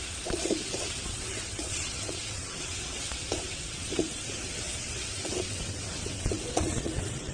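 Vegetables sizzling in a hot black iron wok, with a metal spatula stirring and scraping them against the pan in repeated short strokes.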